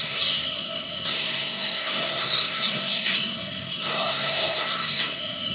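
A large plywood sheet sliding across a table saw's metal top in three pushes, each a dry rubbing hiss of one to two seconds with short pauses between.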